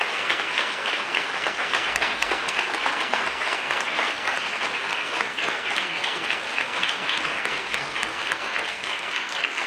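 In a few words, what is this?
audience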